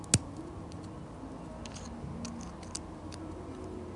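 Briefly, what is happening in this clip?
Plastic Lego bricks being handled and pressed together.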